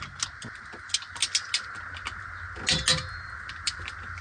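Hand wrench clicking and clinking on the exhaust manifold bolts of a Cummins ISX as they are snugged down: a string of sharp, irregular metal clicks with one louder clank about three seconds in.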